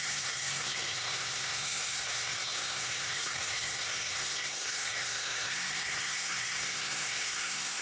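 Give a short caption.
Angle grinder's abrasive disc cutting into the hardened steel of a leaf-spring knife blank: a steady high hiss of disc on steel over the grinder's motor hum.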